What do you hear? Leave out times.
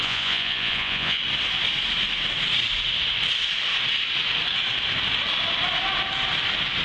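Ice hockey game ambience in an indoor rink: a steady hiss dominates, with scattered faint clacks of sticks, puck and skates on the ice.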